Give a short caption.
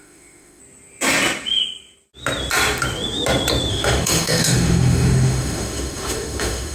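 Metal kitchen clatter of steel pots and a ladle as cut vegetables go into a pressure cooker of cooked dal.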